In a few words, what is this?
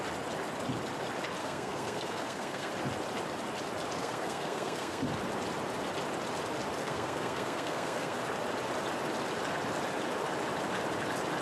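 rain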